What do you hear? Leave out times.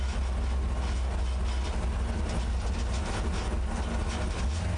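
First-generation Chevy 350 small-block V8 with Vortec heads running as the car drives, heard from inside the cabin: a deep, steady drone.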